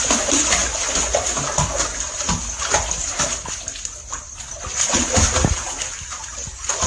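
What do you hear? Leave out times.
Bathwater lapping and splashing softly and irregularly as a baby floating in an inflatable neck ring kicks and moves its arms.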